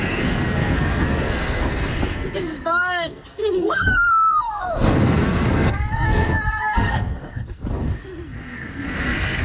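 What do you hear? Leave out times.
Low steady machine hum of the Slingshot reverse-bungee ride while the capsule waits.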